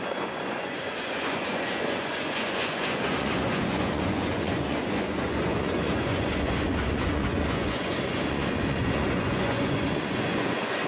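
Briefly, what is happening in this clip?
Freight cars of a passing train rolling by close at hand: a steady rumble and clatter of steel wheels over the rail joints.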